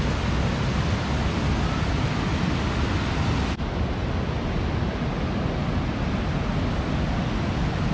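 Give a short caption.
Waterfall and stream cascades rushing heavily, a steady loud roar of falling water after heavy rain.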